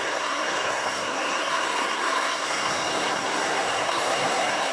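Large electric-powered Vario Bell 212 scale model helicopter (2.36 m rotor) in flight, giving a steady whine from its electric drive and rotor.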